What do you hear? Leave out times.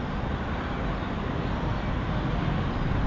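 Steady wash of city road traffic.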